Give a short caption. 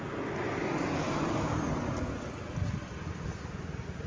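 Engine noise of passing motor vehicles.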